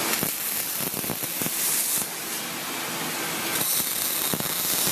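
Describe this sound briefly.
MIG welder arc crackling and sizzling steadily on 16-gauge steel, the buzzing spatter of short-circuit transfer, with a few brief dips in level.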